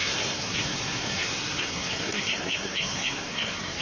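A bird chirping faintly in the background: a run of about a dozen short, high chirps, roughly three a second, starting about a second in.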